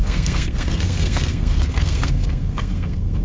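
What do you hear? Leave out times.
Close-up mouth sounds of someone chewing and biting a turkey sub sandwich with lettuce: small soft crunches and wet clicks.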